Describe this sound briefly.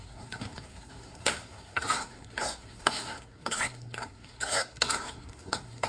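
Steel spoon stirring sweet potato masala in a kadai, clacking and scraping against the pan, over a faint steady simmer as the gravy cooks down on a low flame.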